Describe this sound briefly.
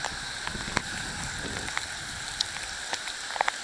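Torrential typhoon rain pouring onto a wet street and pavement: a steady hiss with many sharp close drips and splats. A few low rumbles come and go.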